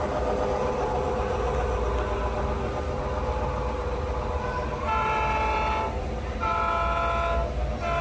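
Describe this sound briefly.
Model diesel locomotive's onboard sound running a diesel engine sound.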